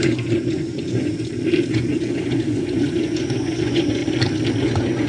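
Battery-powered toy train engine running steadily along a tiled counter, its small motor and gears whirring, with scattered light clicks.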